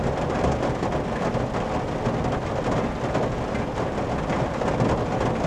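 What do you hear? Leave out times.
Steady rain on a car's roof and windshield, heard from inside the cabin: a dense, even hiss made of countless small drop taps.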